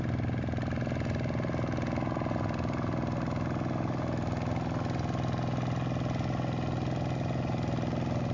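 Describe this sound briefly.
Vikyno RV125-2 single-cylinder diesel engine of a two-wheel hand tractor running steadily under load as it puddles a flooded paddy field with cage wheels.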